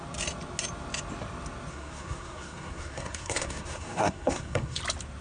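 Large knife scraping and cutting a freshwater fish on a wooden board: light scraping clicks, then a quick run of sharp knocks about four seconds in, the loudest at the blade striking the board.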